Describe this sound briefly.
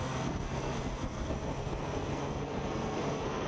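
Onboard motorcycle ride at road speed: a steady rush of wind and road noise over the engine's hum, with the engine note rising a few times as the bike pulls harder.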